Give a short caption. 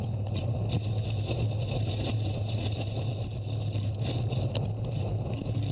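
Steady rush of wind and road noise on a camera moving fast down a paved mountain road, with a constant low rumble.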